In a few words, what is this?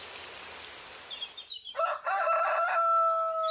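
rooster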